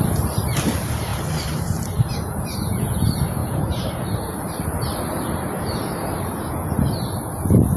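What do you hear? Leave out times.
Small songbirds chirping over and over in short, high, downward-slurred notes, over a steady low rushing background.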